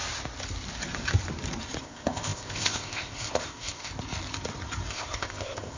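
Rough collie puppies scrabbling over a small wooden box and the pet pads under it: soft pattering and rustling of paws, with scattered light knocks on the wood, two sharper ones about one and a half seconds in and three and a half seconds in.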